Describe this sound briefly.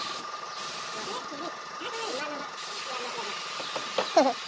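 Gravity-feed compressed-air spray gun spraying paint onto a steel cabinet, a steady hiss of air, with several bursts of rapid sharp ticking over it.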